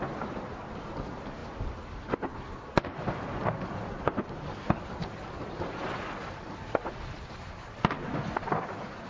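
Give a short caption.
Aerial firework shells bursting one after another.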